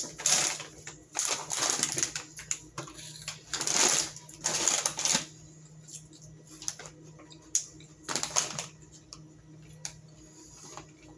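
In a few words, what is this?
snack bag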